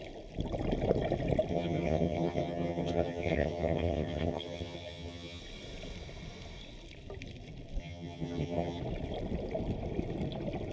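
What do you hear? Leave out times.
Scuba diver's exhaled bubbles rushing and gurgling out of the regulator underwater, in long surges with quieter gaps between breaths.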